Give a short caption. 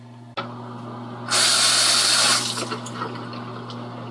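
Bathroom sink tap running into the basin in spells.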